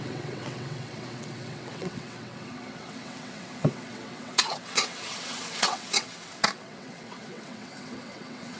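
Food frying in a pan with a steady sizzle, broken about halfway through by a quick run of six sharp knocks, like a utensil striking the pan while the food is stirred.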